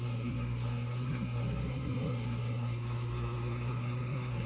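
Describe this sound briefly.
Sany SY55C mini excavator's diesel engine running steadily while the machine digs a drainage ditch, with a constant low hum and a thin steady whine above it.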